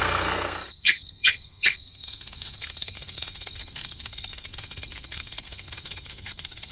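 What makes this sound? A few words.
small motor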